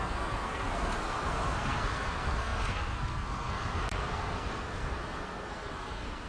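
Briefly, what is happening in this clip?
Steady road traffic noise from passing cars, heard while riding a bicycle, with a low rumble of wind on the microphone.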